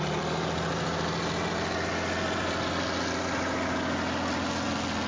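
Tatra 8x8 trial truck's diesel engine running as the truck crawls along a muddy slope. Its pitch rises a little just after the start, then holds steady.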